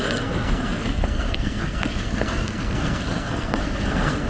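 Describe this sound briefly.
Busy street ambience at a pedestrian crossing: traffic running nearby and passers-by talking.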